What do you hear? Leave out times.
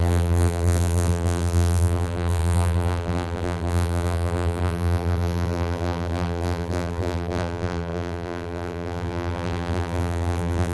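Loaded Norfolk Southern coal hopper cars rolling over a steel girder bridge: a steady low rumble of wheels on rail.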